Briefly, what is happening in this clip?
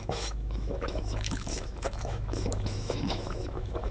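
Close-miked eating sounds: chewing a mouthful of rice and egg curry, with many short mouth clicks, plus the hand mixing rice on the plate.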